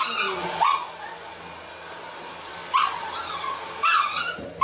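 Shih Tzu puppy yelping five times in short, sharp cries, frightened by a hair dryer it has never been dried with.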